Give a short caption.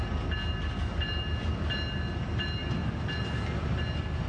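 Freight diesel locomotives hauling a double-stack container train past: a steady heavy rumble of engines and wheels on rail.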